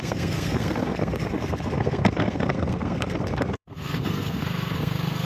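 Motorcycle engine running steadily while riding, with wind rushing over the microphone. The sound drops out for an instant about two-thirds of the way through, then the engine hum carries on more evenly.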